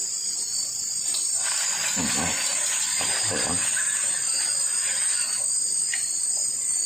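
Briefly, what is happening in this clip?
Steady, high-pitched chorus of insects in the forest.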